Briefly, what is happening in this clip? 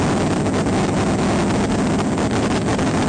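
Motorcycle engine running at a steady highway cruising speed under heavy wind buffeting on the microphone. Loud and constant throughout.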